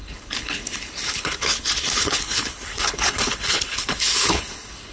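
Plastic binder envelopes and paper banknotes rustling and crinkling as they are leafed through by hand, with scattered soft clicks and one sharper click near the end.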